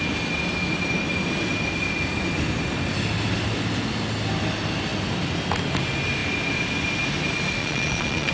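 Freight train cars rolling past, steady wheel-on-rail rumble with a few clicks from the wheels. A thin, high squeal from the wheels comes and goes.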